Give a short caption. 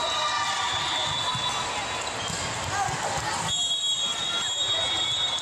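Busy indoor volleyball gym: many indistinct players' and spectators' voices echoing in a large hall, with the thuds of volleyballs being hit and bounced. Short high-pitched squeaks sound again and again.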